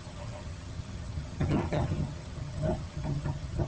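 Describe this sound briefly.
Wooden boards being handled and fitted together.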